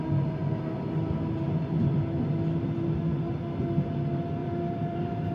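A train running, heard from on board: a steady rumble with a constant hum, and a second, higher hum coming in about halfway through.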